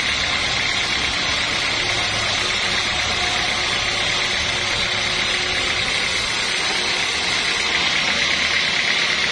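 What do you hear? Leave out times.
Homemade band sawmill running steadily, its blade sawing lengthwise through a thick teak board, with a steady high tone over the machine noise.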